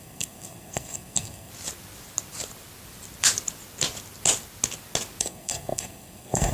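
Sticky slime being squeezed and pulled in the hands, giving scattered sharp little clicks and pops, sparse at first and coming thicker from about halfway, with a brief rustle near the end. The slime is over-sticky, which she puts down to too much gel.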